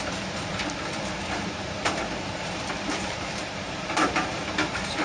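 Plastic packaging bag of sterile tissue-culture flasks being pulled open and handled, crinkling in a few sharp rustles about two seconds in and again near the end, over the steady rushing of the biosafety cabinet's airflow.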